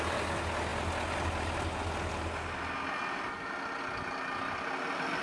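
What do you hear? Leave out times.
German fire service two-tone horns sounding in stepped alternating tones, with engine and road noise between the passes. After a cut, a fire engine's diesel runs as it pulls out of the station.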